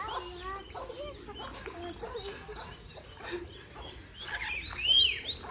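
Small birds calling: a run of short chirping peeps, then louder, shrill arching calls near the end, from ducklings and lorikeets at a water tray.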